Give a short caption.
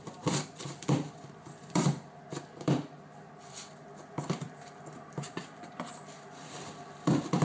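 A cat pawing and scratching at a cardboard storage box and dragging ribbon and paper out of it.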